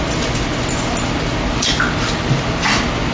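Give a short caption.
Metal forks clinking and scraping against salad bowls and plates, several short sharp clicks scattered through, with wet chewing of salad between them.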